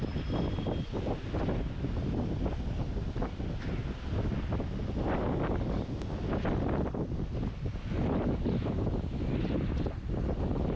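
Wind buffeting a GoPro's microphone: a loud, irregular, gusting low rumble, with surf washing on the shore under it.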